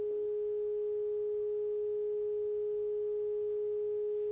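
Uniden 2020 transceiver's speaker giving a steady single-pitched tone: the signal generator's test signal being received while the RF preamp output coil is peaked during alignment.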